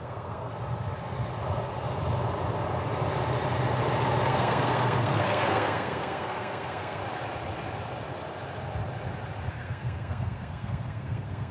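Class 37 diesel locomotive passing at speed, its English Electric V12 engine building to a loud peak about four and a half seconds in and then fading. A high whine drops in pitch as it goes by.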